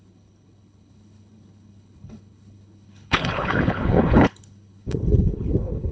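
Water sloshing and splashing around a GoPro held at the surface of shallow sea water: faint lapping at first, then a splash lasting about a second, then a duller, muffled rush of water near the end.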